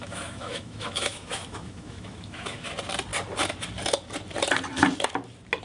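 Scissors snipping through cardboard in a run of short cuts, with cardboard being handled on a wooden table.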